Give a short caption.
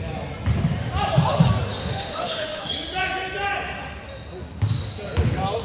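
Basketball bouncing and dribbling on a hardwood gym floor during play, amid shouting and calling voices of players and spectators, echoing in the large gym.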